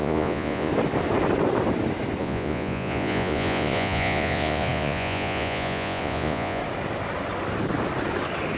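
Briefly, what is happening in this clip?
Street traffic noise with wind buffeting the microphone.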